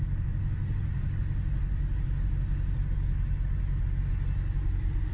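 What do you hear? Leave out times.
Fire truck engine running steadily under pump load, heard from inside the cab, while the truck shoots water from its front nozzle. It makes a low, even drone with a steady hiss over it.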